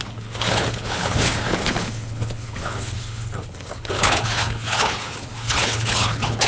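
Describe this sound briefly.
Trash being trampled and shifted inside a steel dumpster: cardboard and plastic bags crunching and rustling, and pallet wood knocking and cracking in irregular bursts over a steady low hum.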